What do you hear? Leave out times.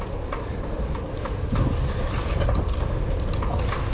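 Wind rumbling over the microphone and tyre noise from a single-speed bicycle rolling over cracked asphalt, with scattered clicks and rattles from the bike.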